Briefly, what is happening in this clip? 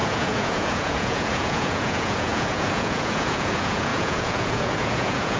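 Muddy flash-flood water rushing in a steady, even roar of noise, with wind on the microphone.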